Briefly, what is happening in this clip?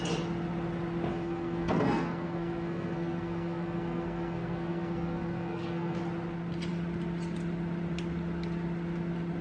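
Steady low kitchen-appliance hum, with kitchenware knocking and clattering as dishes and utensils are handled at the counter and sink.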